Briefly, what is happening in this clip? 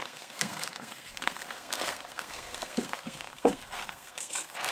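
Thin plastic film sheeting rustling and crinkling as it is handled and spread over a wooden roof board.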